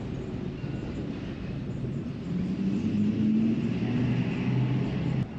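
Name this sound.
engine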